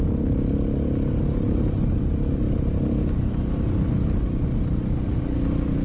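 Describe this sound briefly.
Dirt bike engine running steadily under way on a rough trail, heard from the bike, with wind buffeting the microphone.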